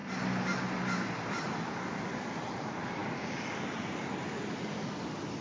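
Steady outdoor city street noise, with a low hum and a few short calls in the first second and a half.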